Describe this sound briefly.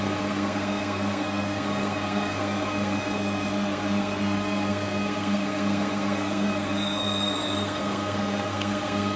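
Small peristaltic tubing pump turning slowly as it meters liquid onto a balance: a steady motor hum with a slight regular pulse.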